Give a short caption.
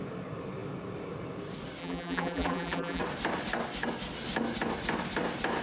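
A gas forge burner running with a steady roar.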